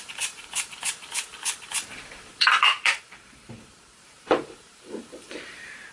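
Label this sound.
spray bottle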